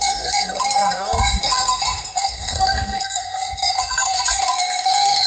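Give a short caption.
Neck bells on a flock of sheep and goats, clanking and ringing unevenly as the animals move.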